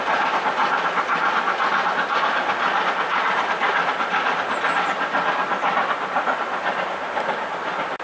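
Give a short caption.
Steam locomotive and its train heading away, a steady rapid beat of exhaust and wheels fading gradually into the distance.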